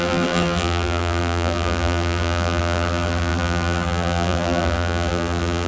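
Caterpillar D1 crawler dozer's diesel engine running steadily under load as the blade pushes a pile of soil forward.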